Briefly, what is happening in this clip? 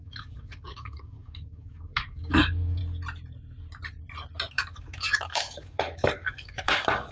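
Cardboard box and plastic wrapping handled close up as a plastic phone screen enlarger is unboxed.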